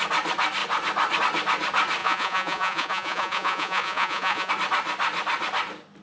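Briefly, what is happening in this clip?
A coin rubbed rapidly back and forth on a leather strop charged with GOI polishing paste, making a fast, even scrubbing rhythm.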